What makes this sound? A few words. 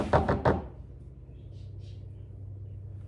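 spatula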